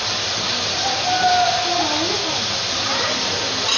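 A steady hiss with a faint, distant voice in the background, and a short click near the end.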